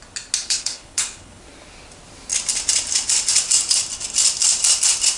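Hand-operated stainless-steel flour sifter clicking as its handle is worked, sifting powder onto a plate. A few clicks about half a second in, then a rapid run of several clicks a second from about halfway through.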